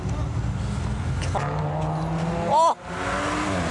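A car's engine running hard as it accelerates past close by, with a short shout from a spectator just before three seconds in.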